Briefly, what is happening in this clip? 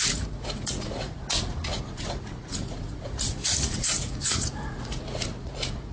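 Crisp papad crackling and crunching as it is crushed into rice by hand and chewed, close to the microphone.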